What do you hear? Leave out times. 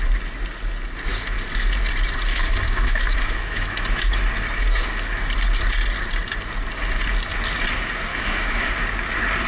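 Downhill mountain bike riding fast over a dirt and rock singletrack, heard through a helmet-mounted camera: steady tyre noise and low wind buffeting on the microphone.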